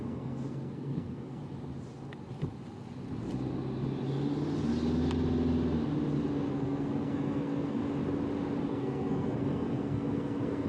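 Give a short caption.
Inside a moving car's cabin on a wet road: steady tyre and engine noise.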